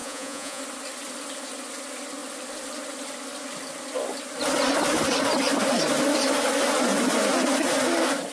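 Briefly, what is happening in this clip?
Honeybees buzzing in a steady swarm hum.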